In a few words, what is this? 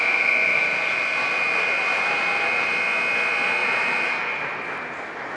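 horn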